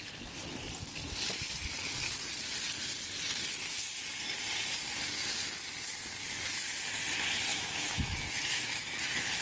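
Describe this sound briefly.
Bacon strips sizzling in a cast iron skillet over a wood fire.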